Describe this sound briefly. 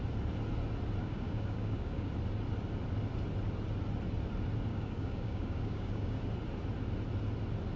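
Steady, low engine hum of an idling vehicle.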